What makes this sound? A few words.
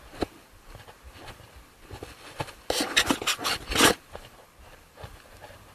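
rubbing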